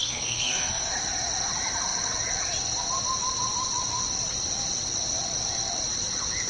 中路坑生態園區, Puli Township - Bird calls
in the morning, Bird calls, Dogs barking, Insect sounds
Zoom H2n MS+XY
Nantou County, Taiwan, 10 June 2015, 07:02